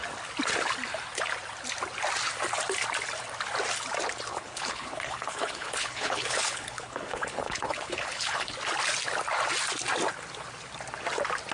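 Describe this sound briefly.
Bare feet splashing and sloshing through a shallow, rocky stream, with hands slapping the water, over the trickle of the current.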